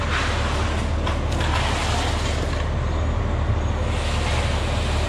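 Concrete mixer truck's diesel engine running steadily, a constant low hum with no change in pitch.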